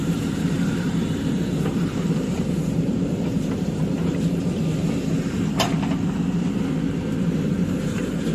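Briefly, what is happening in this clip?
JCB backhoe loader's diesel engine running steadily under load as the backhoe digs.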